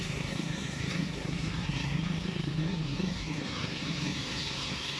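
Isuzu Elf dump truck's diesel engine running steadily while its hydraulic hoist lowers the tipped bed, with a steady hiss over the engine note.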